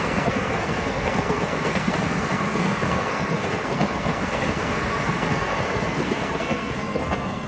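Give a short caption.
A Korail Line 1 resistor-controlled electric commuter train running past, a loud steady rumble of wheels on rail with a thin whine that slowly falls in pitch.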